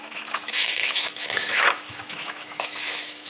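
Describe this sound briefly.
Pages of a printed catalogue being turned by hand: several papery swishes and rustles, with a faint steady hum beneath.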